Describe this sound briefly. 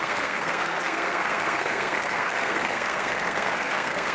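Audience applauding steadily.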